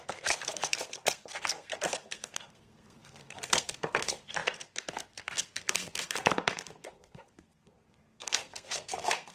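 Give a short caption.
Dogs working a wooden puzzle feeder.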